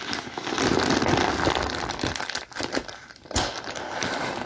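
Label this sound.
inflatable boat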